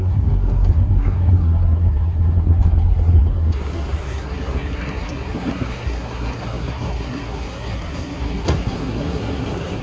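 Steady low rumble of engine and road noise inside a moving Toyota van's cabin, cutting off abruptly about a third of the way in. After it comes quieter, even background noise with one short tick a few seconds later.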